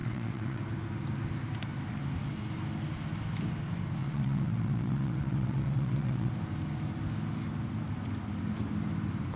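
A steady low engine drone, a little louder from about four seconds in.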